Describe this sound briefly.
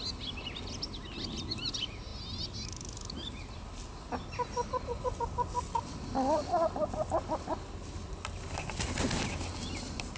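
Black Rock hens clucking in quick runs of notes.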